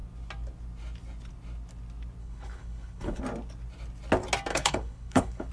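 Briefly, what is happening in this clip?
Light metal clinks and taps from a screwdriver and wire terminals being handled while copper wires are fastened into a 50-amp welder receptacle.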